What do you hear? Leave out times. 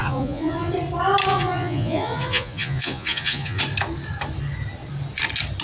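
Irregular sharp metallic clicks and clinks of hand tools working on a motorcycle clutch assembly as it is tightened, over a low steady hum.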